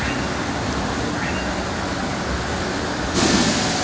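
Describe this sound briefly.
Water rushing steadily through a water ride's flume channel, with three brief louder surges of noise.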